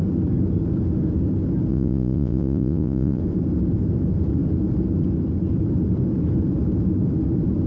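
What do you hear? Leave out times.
Jet airliner cabin noise while climbing after takeoff, heard from a window seat over the wing: a steady, loud, low rumble of engines and rushing air that does not change.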